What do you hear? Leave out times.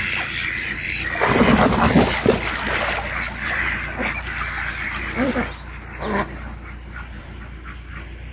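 Ducks quacking.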